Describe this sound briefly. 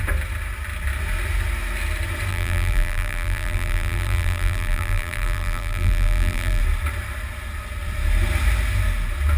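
Heavy low rumble of wind buffeting and road noise at a camera mounted under a UAZ Patriot by the front wheel while it drives on a dusty road, with a few sharp ticks scattered through.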